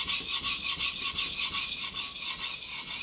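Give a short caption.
Steel kitchen knife blade stroked back and forth on a wet whetstone.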